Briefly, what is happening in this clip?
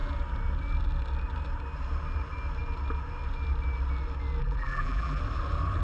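Wind rushing over the microphone of a hang glider in flight, a steady heavy rumble. Over it a variometer beeps.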